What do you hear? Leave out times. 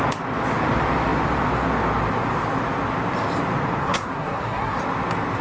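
Boeing 767-300 freighter on final approach, heard as steady, rushing jet noise.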